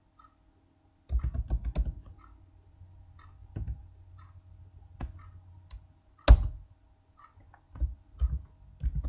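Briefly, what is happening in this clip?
Typing on a computer keyboard.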